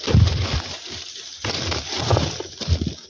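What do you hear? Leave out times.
Rustling and crashing of dry leaf litter and brush, with footsteps and several heavy thumps, as someone moves fast through forest undergrowth.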